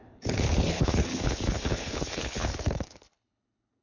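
Ratchet driving a T25 Torx bit, clicking rapidly as it backs out a radiator bracket bolt. The clicking starts just under half a second in and stops abruptly about three seconds in.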